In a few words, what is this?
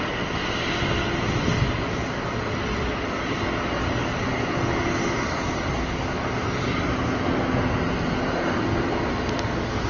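aircraft engine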